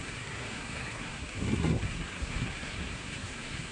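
Mazda 3's four-cylinder engine idling steadily. A louder low rumble comes about one and a half seconds in and lasts under a second.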